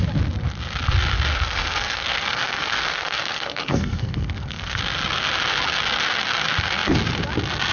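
Aerial firework shells bursting: five sharp bangs roughly one to three seconds apart, with a steady hiss of noise between them.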